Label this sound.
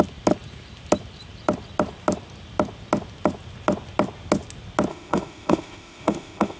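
knife chopping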